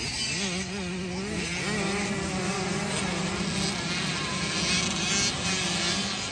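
Several small youth dirt bike engines revving hard as a pack of bikes accelerates past, their pitches wavering up and down and overlapping.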